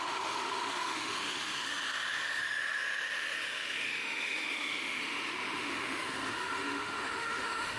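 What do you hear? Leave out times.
Manual push reel lawn mower cutting grass, its spinning cylinder blades giving a continuous whirr that drifts up and down in pitch.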